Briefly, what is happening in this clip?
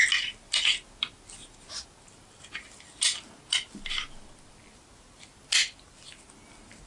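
Rusty antique door lock being worked with its key: irregular metallic clicks and short scrapes as the key turns and the latch moves, catching and sticking from rust.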